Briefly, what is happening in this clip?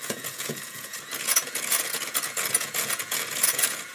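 Electric hand mixer running, its beaters whipping egg yolks and sugar in a glass bowl, with frequent sharp clicks of the beaters against the bowl.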